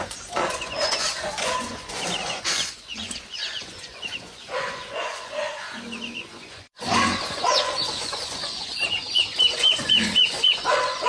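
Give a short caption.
Domestic chickens clucking on and off, with short runs of rapid high chirps several times.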